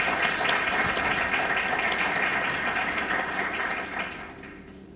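Audience applauding, faint, with many overlapping hand claps that die away about four and a half seconds in.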